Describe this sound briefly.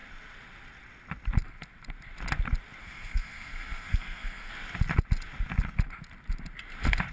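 Skis hissing and scraping over snow on a downhill run, with irregular knocks and low rumbling thumps from the ride jolting the camera.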